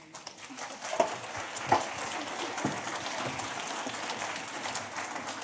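Audience applauding, a dense clapping that starts abruptly and holds steady, with a few voices calling out in it.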